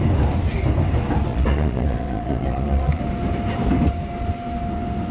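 Busan Metro 1000-series first-generation electric train running, heard from inside a passenger car: a steady rumble of wheels on rail with a few light clicks. A steady whine from the IGBT VVVF traction drive sets in about two seconds in.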